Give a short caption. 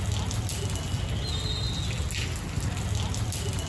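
Steady outdoor ambience dominated by a low rumble of wind buffeting the phone's microphone.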